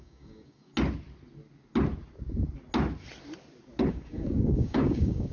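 Heavy hammer blows on timber: six sharp strikes about a second apart, with a low rumble under the last few.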